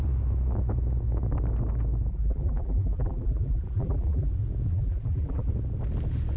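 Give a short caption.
Wind buffeting the microphone of a car-mounted action camera, over the low drone of the car's engine and road noise.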